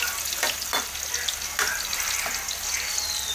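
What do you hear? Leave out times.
Diced carrots sizzling in hot oil in a metal pan as they are stirred, the utensil clicking sharply against the pan a few times. The carrots are browning, nearly ready to be scooped out.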